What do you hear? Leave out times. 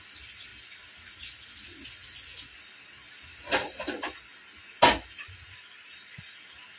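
A tap running briefly.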